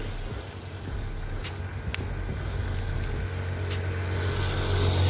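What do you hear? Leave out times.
Motorcycle engine coming up from behind and drawing near.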